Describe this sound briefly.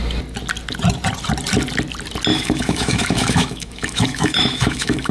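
Wire whisk stirring a liquid marinade in a ceramic bowl.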